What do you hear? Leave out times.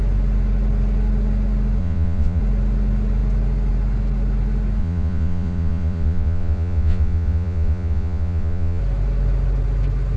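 Excavator diesel engine running, heard from inside the operator's cab: a loud, steady low drone whose pitch wavers slightly now and then as the arm and bucket are worked.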